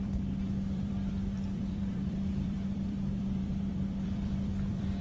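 Steady low mechanical hum: one constant low tone over a low rumble, unchanging in level.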